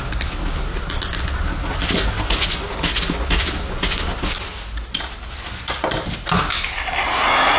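A small metal blade scraping and clicking around the rim of a blue-coated ball bearing, trimming off the coating: a run of short, irregular clicks with one louder click near the end. About six and a half seconds in, a steady motor hum starts up and holds.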